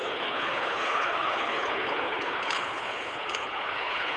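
Boeing 747 jet engines heard at a distance: a steady jet noise that slowly grows louder, with a thin whine coming in near the end.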